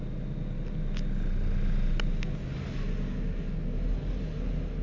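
Heuliez Access'Bus GX 127 city bus's diesel engine idling steadily. There are a few short, sharp clicks about one and two seconds in.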